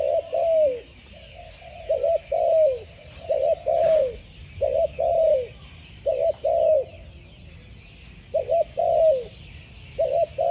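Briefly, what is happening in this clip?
Spotted dove cooing: low coos that fall in pitch, mostly in pairs, repeated phrase after phrase with short pauses between.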